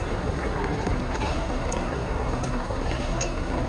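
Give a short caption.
Steady restaurant background noise with scattered light clinks of tableware.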